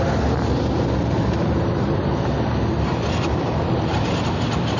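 Steady rumble of motor vehicle engines and road traffic.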